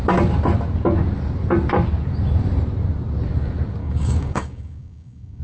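Light clinks and knocks of a pedal tractor's steel drive axle and roller chain being worked into its frame: a handful in the first two seconds, a brief rustle just after four seconds, then one sharp click.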